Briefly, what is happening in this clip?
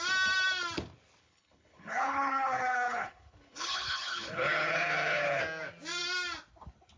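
Lambs bleating over and over as a lamb is held for tail docking and vaccination: about a dozen loud, wavering calls at more than one pitch.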